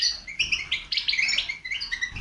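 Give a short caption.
Caged European goldfinches chirping and twittering, many short high calls overlapping without a break.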